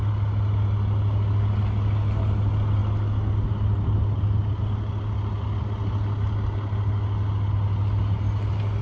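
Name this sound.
fire engine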